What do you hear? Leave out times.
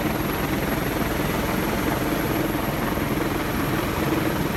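Rescue helicopter hovering low overhead: a loud, steady rotor and engine drone that does not change.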